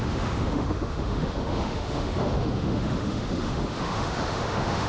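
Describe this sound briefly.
Wind buffeting the microphone, with small waves washing and splashing against the jetty rocks underneath.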